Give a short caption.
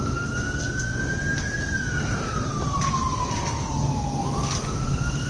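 A faint emergency-vehicle siren wailing.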